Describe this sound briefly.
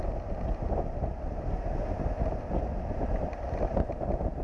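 Wind buffeting the microphone of a camera mounted on a motorcycle that is strapped onto a moving tow truck, over the truck's road noise: a loud, steady rushing rumble that flutters throughout.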